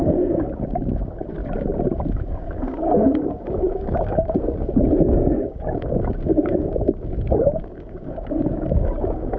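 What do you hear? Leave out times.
Muffled underwater sound picked up by a submerged camera.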